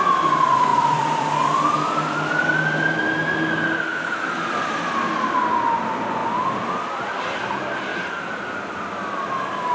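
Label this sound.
fire truck siren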